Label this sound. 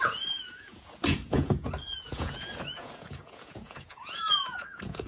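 kitten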